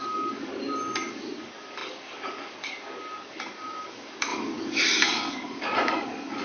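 Short beeps at one steady pitch, repeating roughly twice a second, over faint background noise. About four and a half seconds in, a louder rushing hiss with no pitch sounds for about half a second.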